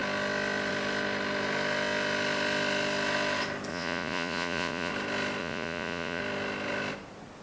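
Gevi GECME400BA-U 20-bar espresso machine's pump humming steadily as it brews, dipping slightly about three and a half seconds in. It cuts off suddenly about six and a half seconds in as the machine stops by itself at the end of its automatic two-cup dose.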